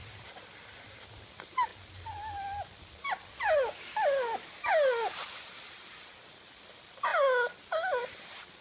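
Small dog whining: a run of short high whines that each slide down in pitch, one held a little longer, then after a pause two more.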